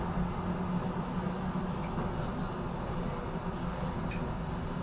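Inside an HTM GTL8 tram running along the track: a steady low rumble of wheels and drive with a hum, broken by a few sharp clicks.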